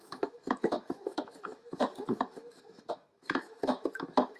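Wind-up plesiosaur toy's clockwork-driven flippers spinning and slapping the water in a shallow plastic tub: a rapid, irregular patter of small splashes and clicks.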